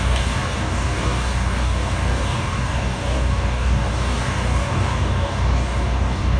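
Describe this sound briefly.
A ferry's engines droning steadily: a low rumble with a faint steady whine above it, heard from inside the passenger cabin.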